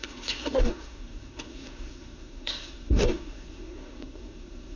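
Small perfume sample vial and paper blotter strip being handled: a few light clicks, with two louder knocks about a second in and about three seconds in.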